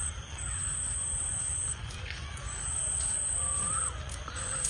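Outdoor ambience: a steady low rumble with a few faint bird calls, and a high-pitched whine that breaks off every second or two.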